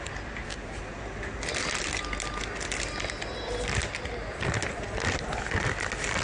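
Clear plastic packaging crinkling and crackling as it is handled, in irregular rustles and sharp crackles that start about two seconds in and are loudest near the end.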